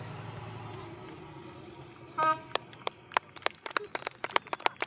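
Trial truck's engine running and fading away. About two and a half seconds in there is a short, loud horn toot, then rapid, even hand clapping at about four to five claps a second.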